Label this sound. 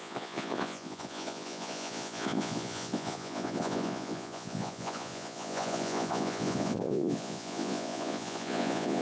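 snow sliding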